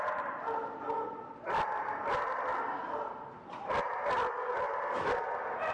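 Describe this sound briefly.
Several dogs barking and yipping over one another in a near-continuous chorus.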